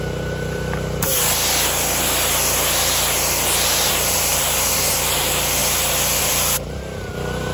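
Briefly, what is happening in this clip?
Pressure washer running steadily.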